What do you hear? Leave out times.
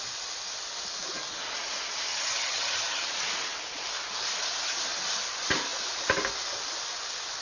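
Ribeye steak sizzling in a cast iron pan with garlic and rosemary: a steady high hiss that swells and eases.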